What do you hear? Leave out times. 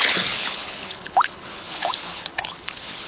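Water gurgling and splashing as a soft plastic water bottle is dipped into a lake and fills.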